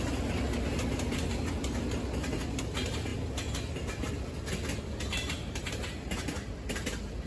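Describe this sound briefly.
Diesel freight train passing.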